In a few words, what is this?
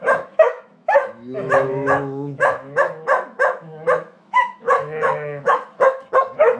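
dog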